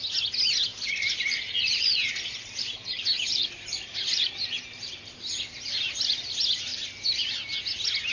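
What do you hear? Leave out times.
Dense chorus of many small birds chirping and twittering without pause.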